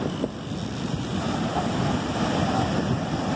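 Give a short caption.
Steady wind buffeting the microphone over the wash of breaking surf.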